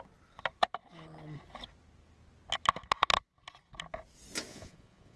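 Small hard parts clicking and rattling as they are handled. There are a few separate clicks early, a quick cluster of clicks about two and a half seconds in, then two short rustling scrapes near the end.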